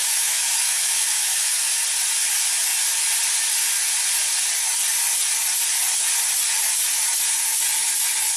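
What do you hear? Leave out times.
CNC lathe cutting metal under flood coolant.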